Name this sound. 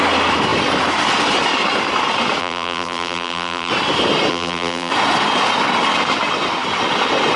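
train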